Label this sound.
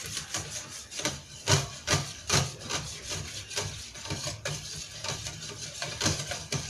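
whisk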